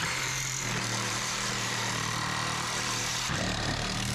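Cordless reciprocating saw with a demolition blade cutting through a pickup truck's steel roof pillar, running steadily. It falters briefly about three seconds in and stops just before the end.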